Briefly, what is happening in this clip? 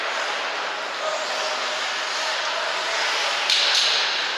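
Ice hockey rink sound during play: skates scraping and hissing on the ice, with sticks and the puck clacking.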